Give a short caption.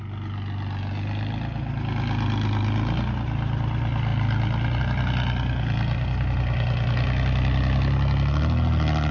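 Heavy diesel engine of earthmoving machinery running under load, rising in pitch now and then and easing off.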